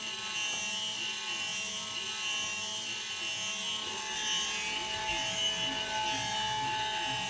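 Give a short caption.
CNC router spindle helically milling holes in cast aluminium with a 4 mm end mill.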